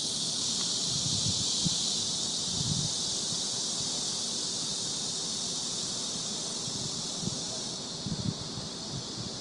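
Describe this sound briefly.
Insects buzzing and chirping.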